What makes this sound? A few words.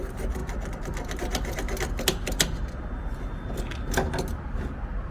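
fuel nozzle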